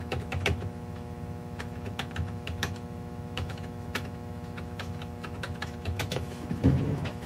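Computer keyboard typing: scattered faint keystrokes as a search query is typed, over a low steady hum. A brief, somewhat louder rustle comes about six and a half seconds in.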